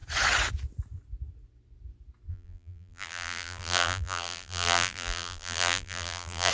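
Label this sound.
ice saw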